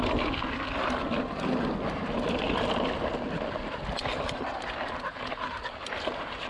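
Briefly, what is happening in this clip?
Mountain bike riding over sandstone slickrock: tyres rolling on rock, with scattered clicks and rattles from the bike.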